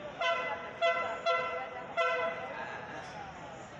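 Horn of an approaching train sounding four short blasts, a chord of several tones.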